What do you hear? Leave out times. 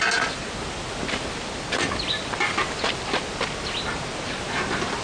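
Metal cooking pots and dishes clinking and knocking as they are handled.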